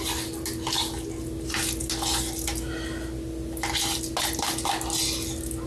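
Ricotta cheese being scooped out of its tub into a stainless steel mixing bowl: faint scrapes, soft squishes and light taps, several in quick succession between about four and five seconds in, over a steady faint hum.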